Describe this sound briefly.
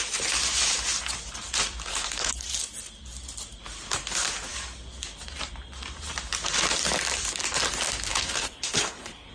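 Kraft paper mailer crinkling and rustling as it is handled, its adhesive flap peeled and pressed shut.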